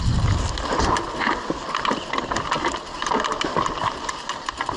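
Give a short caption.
E-mountain bike rattling and clicking as it rolls slowly over a rough gravel path, with irregular knocks from the frame and components.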